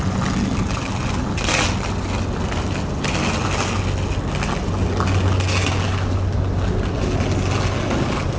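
Inline skate wheels rolling on an asphalt road, a steady rolling rumble with a louder swish about every two seconds as the skating strides push off.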